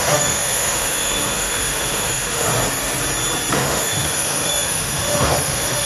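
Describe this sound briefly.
WAP stick vacuum cleaner running steadily.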